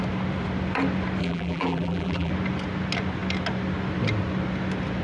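A few sharp light clicks and taps, two louder ones about a second and nearly two seconds in, over a steady low hum.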